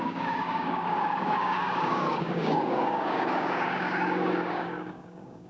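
Race car engine running hard with tyres squealing, the sound dropping away about four and a half seconds in.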